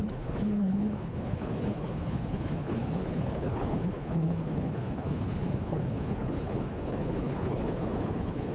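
Wind rushing over the microphone of a camera mounted on a hang glider's wing in flight: a loud, steady, deep rumble of airflow noise.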